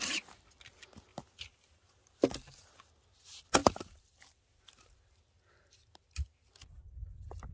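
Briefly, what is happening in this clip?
Hand saw cutting through a dead branch for firewood in quick, even strokes.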